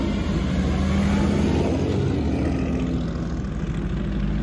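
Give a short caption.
Vintage race car engines, a Ferrari 250 GTO's V12 among them, revving and accelerating in street traffic.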